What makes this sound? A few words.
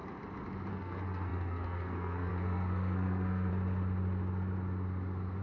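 combine harvester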